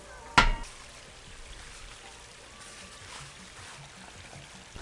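A glass beer bottle set down on a hard surface, one sharp clack with a brief ring about half a second in, over a steady faint trickle of pool water. A smaller click comes near the end.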